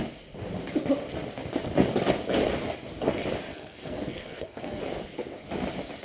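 Several people's footsteps crunching and clattering over broken board panels and insulation debris, an irregular run of cracks and knocks that peaks about two to two and a half seconds in.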